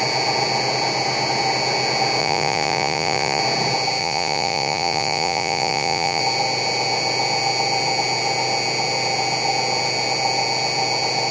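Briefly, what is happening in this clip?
Front-loading washing machine spinning its empty drum at speed.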